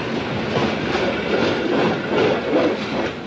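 Freight train of tank wagons running past, the steady rumble of its wheels rolling on the rails.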